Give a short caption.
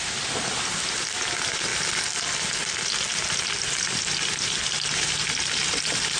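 Whole spices and curry leaves sizzling and crackling in hot oil.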